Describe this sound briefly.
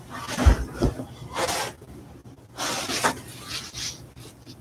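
Handling noises.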